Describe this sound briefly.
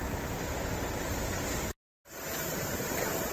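Steady rushing roar of natural gas jetting under pressure from a drilling borehole, mixed with fire hoses spraying water and foam.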